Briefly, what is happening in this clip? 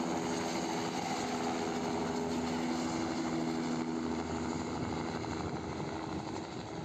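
Light two-bladed helicopter lifting off and flying away.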